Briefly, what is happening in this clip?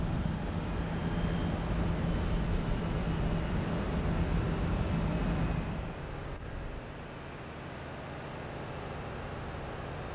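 Jet airliner engines running loud.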